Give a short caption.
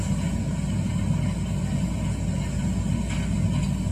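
Steady low rumbling hum with faint background noise, unchanging throughout; no speech.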